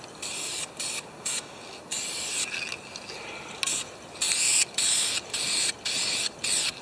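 Aerosol spray paint can hissing in a rapid series of short bursts, most under half a second long, as red paint is sprayed on chainsaw parts.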